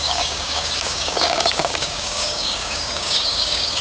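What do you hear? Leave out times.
Small birds chirping and singing continuously in quick, high notes, over a low steady rumble.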